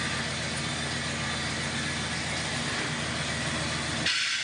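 1977 Buick Regal's engine running at a low, steady idle through a freshly installed dual exhaust, with the car creeping forward. About four seconds in, a brief hiss cuts across while the low rumble drops out for a moment.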